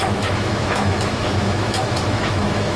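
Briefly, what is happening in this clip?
Computer mouse clicking lightly and irregularly, about a dozen clicks, while the clone stamp is dabbed over a photo, over a faint low electrical hum.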